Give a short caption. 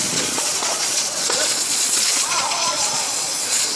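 Tennis ball struck by rackets in a doubles rally on a hard court.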